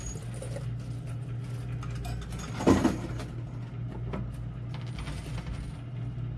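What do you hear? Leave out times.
Coin pusher arcade machine running: scattered clinks of coins and tokens over a steady low hum.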